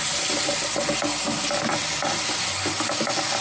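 Mushrooms sizzling and bubbling in a creamy sauce in a non-stick pan while a utensil stirs them, with a steady hiss and a scatter of sharp clicks and taps as the utensil knocks against the pan.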